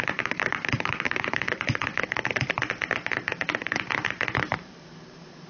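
Fast typing on a white compact mechanical keyboard: a dense run of rapid key clacks that stops suddenly about four and a half seconds in.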